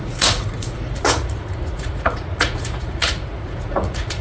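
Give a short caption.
Wood fire crackling: irregular sharp pops and snaps over a low steady rumble.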